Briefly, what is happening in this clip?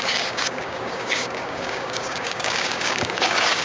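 Irregular rustling and crackling as a wooden beehive comb frame is handled and turned over with gloved hands.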